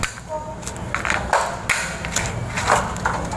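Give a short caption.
Sheet-metal fluorescent fixture housing being handled and fitted together: a series of sharp, separate knocks and clanks, over a steady low hum.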